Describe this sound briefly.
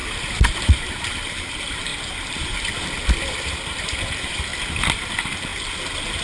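Shallow water running through a drainage pipe, with scattered thumps and knocks as a person crawls through it, body and gear bumping the pipe.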